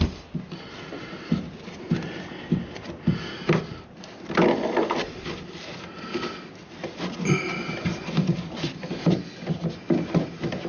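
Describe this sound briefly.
White plastic tub drain pipe and fittings handled in a tight space under a bathtub: irregular knocks, taps and scraping as they are worked into line.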